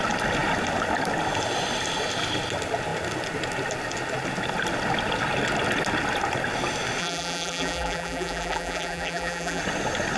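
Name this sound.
scuba regulator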